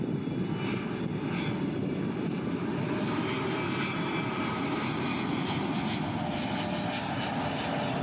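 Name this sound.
jet airliner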